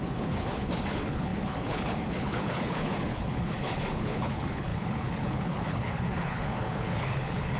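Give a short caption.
Taiwan Railway EMU700 electric multiple unit heard from inside the carriage while running: a steady rumble of wheels on rail with bouts of clacking over the rail joints.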